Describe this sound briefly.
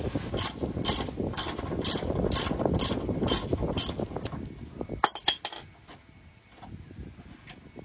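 Socket ratchet clicking on a fuel-tank brace bolt under a van.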